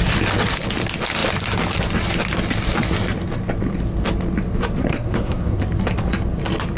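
Close-miked chewing of a mouthful of Big Mac, with many small wet clicks and crackles that thin out after about three seconds.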